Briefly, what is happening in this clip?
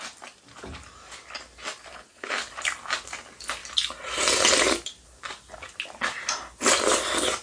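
Close-miked eating sounds: steady chewing of kimbap and kimchi, with many small wet clicks and crunches.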